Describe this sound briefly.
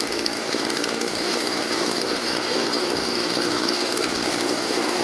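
Stihl FS36 string trimmer's small two-stroke engine running on its own.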